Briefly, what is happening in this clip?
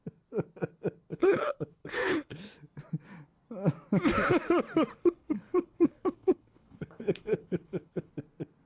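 A man's laughter, stifled behind his hand, coming in several fits of short rapid bursts.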